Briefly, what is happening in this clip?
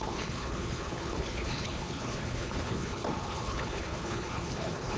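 Tennis rackets hitting the ball during a doubles rally: three sharp pops.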